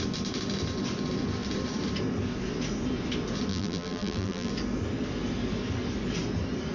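Wire-feed (MIG) welder stitch-welding a sheet-metal cab corner patch panel: two crackling bursts of about two seconds each with a short pause between them, over a steady low rumble.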